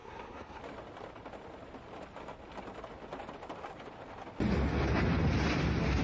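Steady rushing noise of floodwater flowing through a flooded street; about four seconds in, a cut to a much louder, deeper rush of fast muddy water.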